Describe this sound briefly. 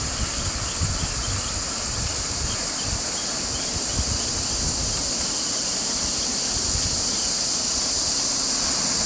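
Steady, loud high-pitched insect chorus, cicadas or crickets in roadside forest.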